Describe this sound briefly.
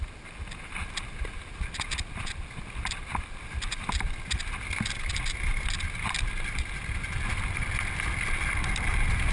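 Mountain bike descending a gravel road at speed: wind rushing over the camera microphone and tyres rolling over loose gravel, with sharp rattles and clacks from the bike over bumps.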